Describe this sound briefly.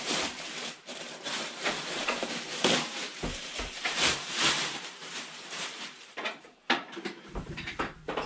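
Clear plastic bag crinkling and rustling as it is pulled off a portable propane heater.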